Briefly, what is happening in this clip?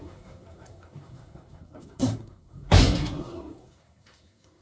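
Goats bleating.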